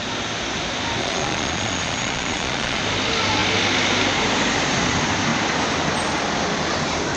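Street traffic picked up by a smartphone's microphone: cars running at a road junction, with one driving past close below and the traffic noise swelling from about two and a half seconds in.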